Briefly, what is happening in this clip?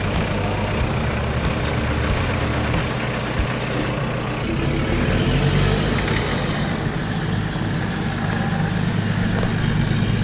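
Engines of off-road 4x4 trucks, a Toyota and a Nissan Patrol, running as they drive slowly over grass.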